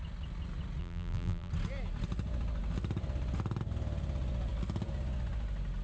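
Truck engine running through a newly fitted split exhaust manifold. It is a low, rapidly pulsing rumble from the exhaust that swells louder about two and a half seconds in, holds for about three seconds, then eases back slightly near the end.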